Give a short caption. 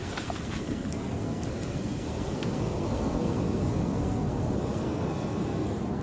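Surf washing up the beach, with wind rumbling on the microphone.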